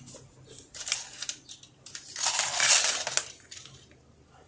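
Hands handling small plastic toy figures on a tile floor: light clicks and taps, with a louder scuffing rustle about halfway through.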